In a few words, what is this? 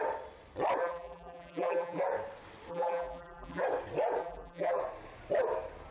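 dog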